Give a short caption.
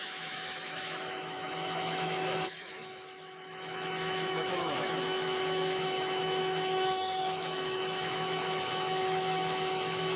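CNC wood router spindle running with a steady whine while a small carving bit cuts into a wooden furniture leg turned on the machine's rotary axis, with a hiss from the cut.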